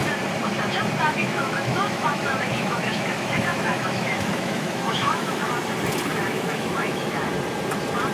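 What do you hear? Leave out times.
Steady cockpit noise of an airliner taxiing after landing: engines at taxi power and airflow make a constant hum. Faint voices come and go over it.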